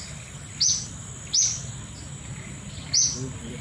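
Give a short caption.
A bird calling.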